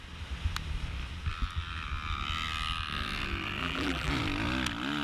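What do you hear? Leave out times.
Onboard sound of a 2013 Suzuki RM-Z450's four-stroke single-cylinder engine ridden hard, revving up and falling back again and again.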